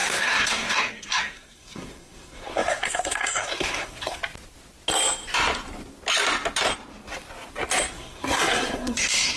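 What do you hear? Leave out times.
DeWalt cordless driver running bolts out in repeated short bursts, mixed with clinks and knocks of bolts and parts being handled as a foam mock-up engine's cylinder head and block are taken off.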